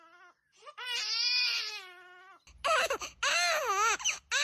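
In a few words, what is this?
baby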